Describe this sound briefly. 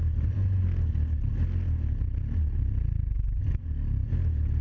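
The homemade buggy's 350cc engine running steadily as the buggy drives off, heard from on board the bare steel frame.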